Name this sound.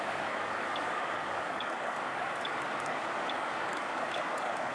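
street traffic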